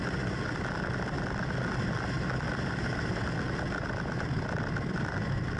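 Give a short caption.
Steady noise of a vehicle cruising at highway speed: engine drone mixed with road and wind noise, unchanging throughout.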